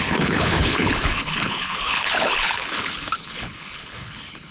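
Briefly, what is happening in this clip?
A small bass splashing at the surface as it is reeled to the kayak and swung out of the water, dripping, with clicks and knocks from the baitcasting reel and the boat.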